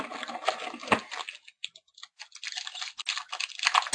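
Foil trading-card pack crinkling and rustling in the hands as it is handled and torn open, with quick crisp clicks; busiest in the first second and a half, then scattered, picking up again near the end.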